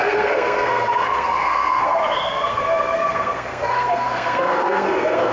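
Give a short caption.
Crowd of spectators in a gymnasium, a steady hubbub of many overlapping voices talking and calling out.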